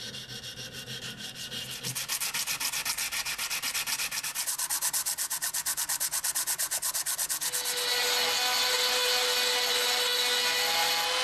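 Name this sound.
hand sanding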